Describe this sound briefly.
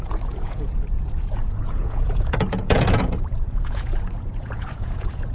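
Kayak being hand-paddled: the paddle dips and splashes while water sloshes against the hull, over a steady low rumble.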